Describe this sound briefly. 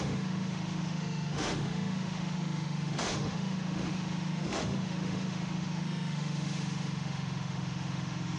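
Go-kart engine running hard with its chain off, held at a steady high speed that its governor will not let it push past.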